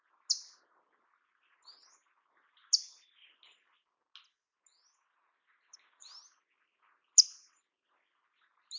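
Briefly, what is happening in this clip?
Paradise tanager calling.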